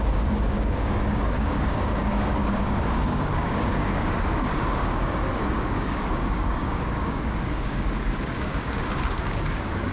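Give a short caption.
Steady street traffic rumble from passing cars.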